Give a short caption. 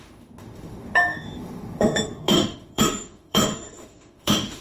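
Hammer striking a steel chisel held against a masonry wall, chipping out a duct opening.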